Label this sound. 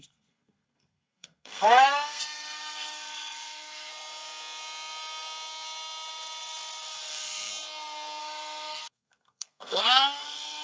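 rotary tool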